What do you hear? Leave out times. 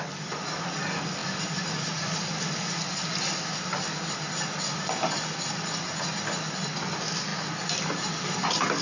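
A wooden spatula stirs and scrapes through minced beef and chopped tomatoes sizzling in a large aluminium pot.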